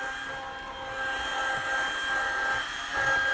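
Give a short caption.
Small handheld vacuum cleaner running with a steady whine while its nozzle is dragged over car-seat upholstery, rubbing and scraping. The user finds it doesn't work so well.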